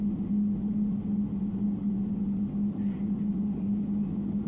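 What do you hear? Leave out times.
Cabin noise inside a Boeing 777 taxiing: the engines' steady drone at low power, with a constant low hum running through it.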